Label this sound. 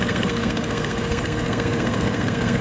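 engine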